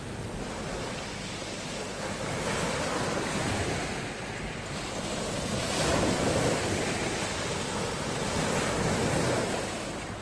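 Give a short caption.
Small sea waves breaking and washing up a pebble beach.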